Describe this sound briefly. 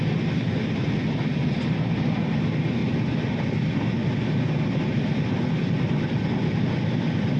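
Steady rumble of a train running across a railway bridge, heard from on board.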